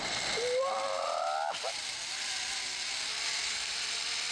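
Zip-line trolley pulleys running along a steel cable: a steady whirring hiss, with a brief rising whine about half a second in.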